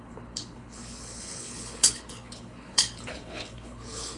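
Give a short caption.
Close-miked eating of crispy fried spring rolls: crunching, chewing and the clink of a ceramic bowl and plate, in irregular sharp clicks over a steady low hum.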